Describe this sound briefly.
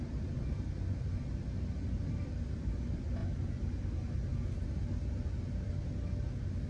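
FrontRunner diesel commuter train running, heard on board as a steady low rumble and hum. It turns abruptly louder.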